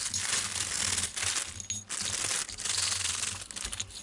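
Crinkling of a plastic cereal bag liner and the rustle of Special K Red Berries flakes as they are poured from it into a measuring cup: a continuous crackling rustle.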